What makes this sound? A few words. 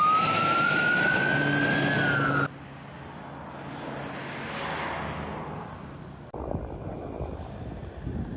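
siren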